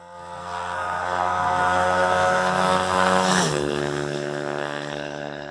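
An engine passing by: a steady engine note that grows louder, then drops in pitch about three and a half seconds in as it goes past and fades away.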